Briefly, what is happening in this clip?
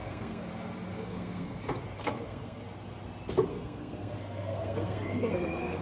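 A few sharp knocks and clicks.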